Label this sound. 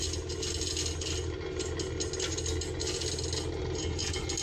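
game feeder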